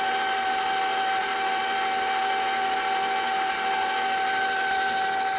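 Electric stand mixer running at a steady speed while it mixes cake batter, its motor giving a steady whine.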